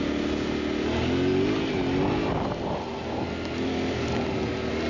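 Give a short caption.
Adventure motorcycle's engine running under way on a dirt track, its pitch rising and falling again and again as the throttle is opened and closed through the gears.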